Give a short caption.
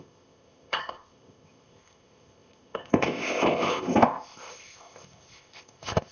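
Hands mixing and kneading wheat-flour dough with drumstick leaves in a bowl: irregular rubbing and scraping against the bowl, with two sharp knocks.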